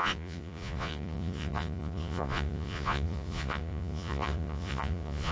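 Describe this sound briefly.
Cardstock journaling cards being handled and laid down one after another on a cutting mat: scattered soft paper rustles and light taps, over a steady low hum.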